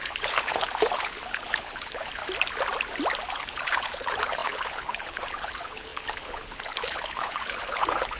Barragem, Miranda do Douro, Portugal - Barragem em Miranda do Douro
Barragem de Miranda do Douro. Mapa Sonoro do rio Douro. Miranda do Douro, Power Plant. Douro River Sound Map
16 May